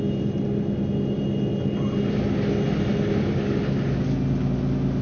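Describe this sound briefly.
New Holland TC5.90 combine harvester running under load while harvesting barley, heard from inside the cab as a steady engine and machinery drone.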